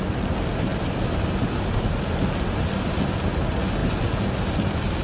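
Steady low rumble and rushing noise inside a car cabin as the car drives through heavy rain on a flooded road.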